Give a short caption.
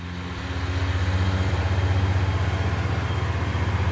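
Wood chipper running with a steady, heavy engine drone.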